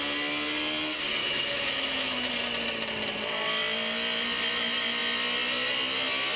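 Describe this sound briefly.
Baby Grand stock car's engine heard from inside the cockpit at racing speed.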